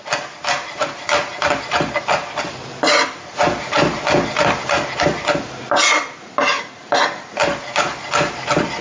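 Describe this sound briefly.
Chef's knife rock-chopping fresh herbs fine on a wooden cutting board.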